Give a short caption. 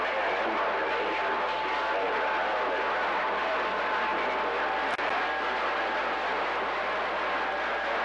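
CB radio receiver playing a crowded channel: a steady wash of static with several unintelligible voices talking over one another. Steady heterodyne whistles at different pitches come and go.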